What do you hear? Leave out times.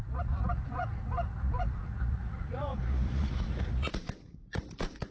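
Canada geese honking over a loud rumble of wind on the microphone.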